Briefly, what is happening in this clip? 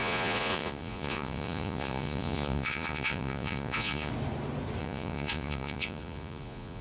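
Runs of quick, evenly spaced metallic clicks from a ratchet wrench snugging the oil pan drain plug on its new crush washer, over a steady low hum.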